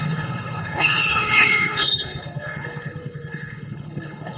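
Wet kitten meowing once while being towel-dried: a single drawn-out meow lasting about a second, starting about a second in, over a low steady hum.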